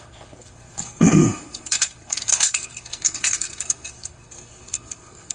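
Small metal parts and a wrench clinking and clicking against a Holley 2280 carburetor body while the brass needle-and-seat with its metal washer is fitted, in a quick run of clinks in the middle. A short vocal noise comes about half a second in.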